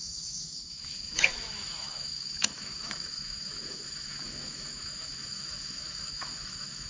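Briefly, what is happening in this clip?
Steady, high-pitched insect chorus, several continuous tones held throughout.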